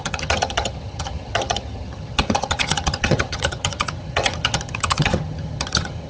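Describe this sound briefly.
Typing on an A4Tech Bloody B820R mechanical keyboard with clicky blue switches: a dense, uneven stream of sharp key clicks.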